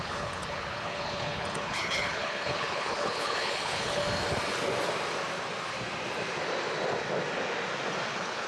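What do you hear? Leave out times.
Airbus A330-300 jet engines running at taxi power as the airliner rolls toward the runway: a steady, continuous engine noise with faint tones that shift slightly.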